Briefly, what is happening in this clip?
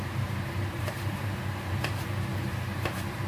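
Chef's knife knocking against a plastic cutting board while dicing tomato: a scattering of short, sharp knocks.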